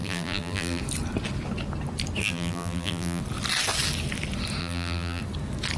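Close-up eating sounds of cheese kunafa, shredded kataifi pastry with melted cheese: scattered small crackles, then a louder bite about four seconds in, followed by chewing.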